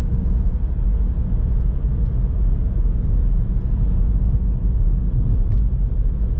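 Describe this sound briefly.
Car driving along a road at a steady pace: an even, low rumble of road and engine noise with no change.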